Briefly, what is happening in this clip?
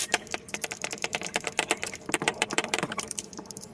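Small metal parts clicking and clinking as they are handled: a drill chuck, a threaded cutting-disc arbor and its flange washers and nut being fitted together by hand. Many irregular sharp clicks in quick succession.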